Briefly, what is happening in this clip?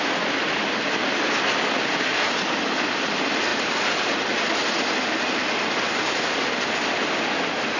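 Florida East Coast freight train's autorack cars rolling past: a steady noise of steel wheels on the rails, with faint clicks as the wheels cross rail joints.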